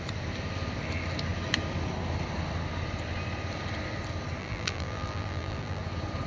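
A few light, sharp clicks of a hand wire crimper being worked on gauge wiring, over a steady low background rumble.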